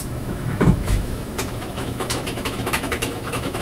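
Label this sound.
computer keyboard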